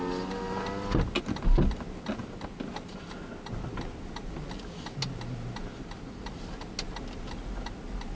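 Car's electric power window motor whining as a window winds up, stopping with a thump about a second in, followed by a second thump. Then a turn-signal indicator ticks over the faint idle of the stationary car.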